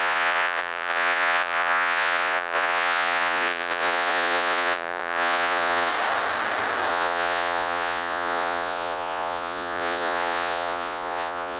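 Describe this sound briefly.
Mitsubishi F-2 fighter's single General Electric F110 turbofan engine at full afterburner on the takeoff roll.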